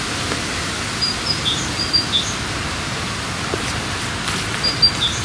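A bird chirping short high notes in two brief runs, about a second in and again near the end, over faint outdoor background noise.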